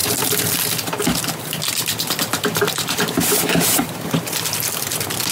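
Small plastic mixing jar of Angelus flat white paint and 2-Soft being shaken by hand to mix it, a quiet, fast patter of small clicks and knocks.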